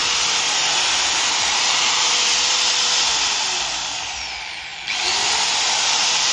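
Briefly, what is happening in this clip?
Makita 9553B angle grinder motor run with no load: it spins up with a rising whine and runs steadily.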